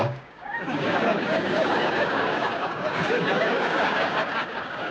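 A sharp knock, then audience laughter that swells about a second in, holds for several seconds and fades near the end.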